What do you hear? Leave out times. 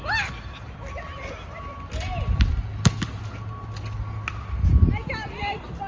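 Soccer ball being kicked and bouncing on grass: a string of irregular thuds scattered through the play, over a steady low background rumble.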